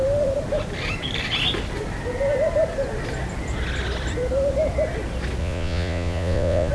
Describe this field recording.
markala morning birds along the river Niger, between some gardens.